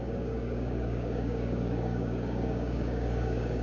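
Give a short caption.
Engine and fan of a compact street-sweeper running steadily with a low hum.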